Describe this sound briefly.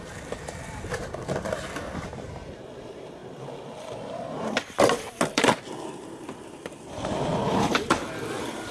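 Skateboard wheels rolling on concrete, broken by sharp clacks of the board popping and landing during tricks.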